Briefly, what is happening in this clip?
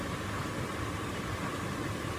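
Hotpoint tumble dryer running, its drum turning a dog's bed, with a steady motor and fan hum and a thin steady whine over it.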